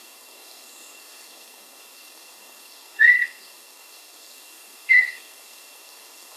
Blue Jay 1 - Grand Pre - Wolfville NS
birdsong, field-recording